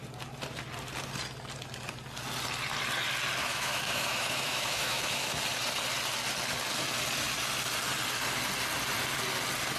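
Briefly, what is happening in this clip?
Aluminium foil crinkling and crackling as it is pulled back off a hot roast.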